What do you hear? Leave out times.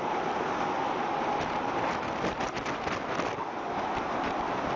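Storm wind blowing hard across the microphone, a steady loud rush, over heavy seas breaking against a supertanker's hull.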